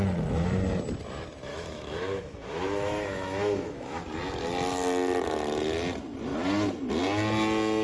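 Radio-controlled aerobatic model airplane's motor and propeller, revving up and down about once a second as the throttle is worked in a nose-up hover. Near the end it climbs to a steady, high-pitched full-throttle run as the plane flies off.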